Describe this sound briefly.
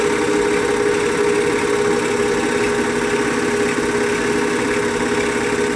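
Film projector running, a steady mechanical whir with a constant hum.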